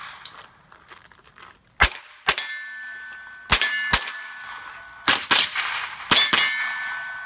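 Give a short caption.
Rifle shots fired in quick pairs, about fifteen in all, with steel targets ringing after several of them as they are hit.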